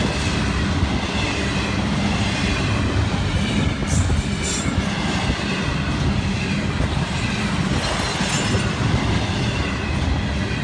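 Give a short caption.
Intermodal freight cars of a Florida East Coast Railway train, loaded with double-stack containers and truck trailers, rolling past close by: a steady loud rumble of steel wheels on rail. A faint wavering high wheel squeal runs under it, and there are occasional sharp clicks.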